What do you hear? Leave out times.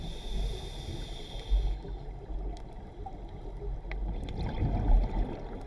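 Scuba regulator breathing heard underwater.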